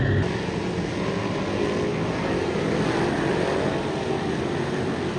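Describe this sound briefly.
Big block dirt modified's V8 engine heard from inside the car, running at steady, fairly low revs with a few small shifts in pitch.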